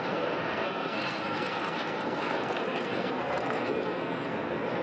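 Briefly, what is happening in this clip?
Mil Mi-8-family military transport helicopter flying low past, its main rotor and turbine engines giving a loud, steady noise.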